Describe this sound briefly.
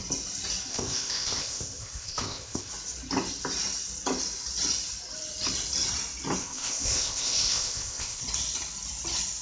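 Wooden spatula stirring and scraping baby potatoes through thick masala in a frying pan, with irregular knocks against the pan. Under it, a steady sizzle of the masala frying in oil.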